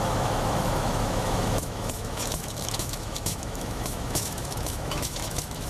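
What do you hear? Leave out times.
A car's side window being smashed in with a tool: glass cracking and crunching.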